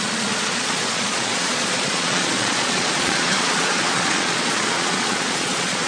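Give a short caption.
Steady hiss of the cold north bora wind blowing through the trees and rustling their leaves.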